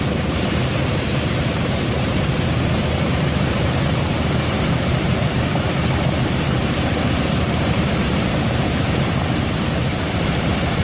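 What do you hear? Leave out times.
Boeing B-17's Wright R-1820 Cyclone radial engines running at idle with their propellers turning.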